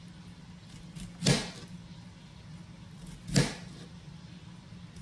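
Two knife chops through a half onion onto a plastic cutting board, about two seconds apart, over a steady low hum.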